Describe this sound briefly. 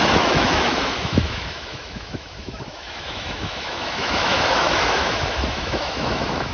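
Small waves breaking and washing up a pebbly beach.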